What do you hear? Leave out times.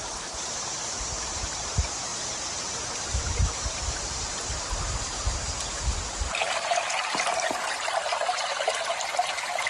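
Shallow rocky creek trickling over stones.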